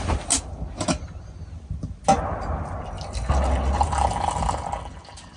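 A few sharp clinks of glassware, then hot tea being poured into a glass for about three seconds.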